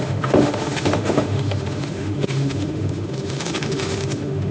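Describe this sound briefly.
Unboxing handling sounds: paper, cardboard and plastic packaging rustled and vacuum parts picked up and set down, with scattered taps and knocks.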